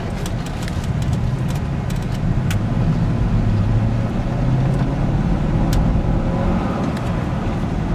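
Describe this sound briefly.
2005 Corvette Z51's LS2 V8 running under way with tyre and road noise, heard from inside the cabin.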